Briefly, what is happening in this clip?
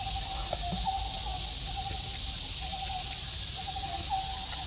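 Outdoor ambience: a steady high insect drone with an animal calling in a continuous run of short, mid-pitched notes.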